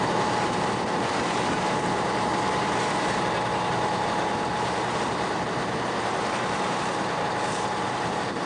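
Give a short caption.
Fishing boat's engine running steadily under way, a constant drone with held tones, with water rushing and splashing along the hull.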